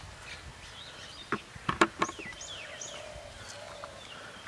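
Several sharp knocks in quick succession about one and a half to two and a half seconds in, over birds giving short, falling chirps.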